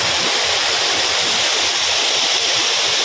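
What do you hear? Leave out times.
Water rushing steadily through an open sluice gate and splashing over a low concrete weir into a small canal: a continuous, even rush with no pauses.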